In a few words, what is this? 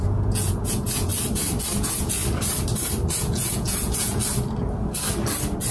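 hairspray can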